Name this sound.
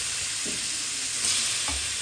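frying food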